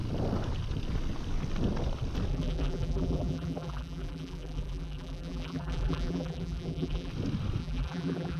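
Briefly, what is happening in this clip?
Wind buffeting the GoPro Hero5's microphone while riding a Scott Genius LT 710 Plus mountain bike: a loud, uneven rumble that rises and falls.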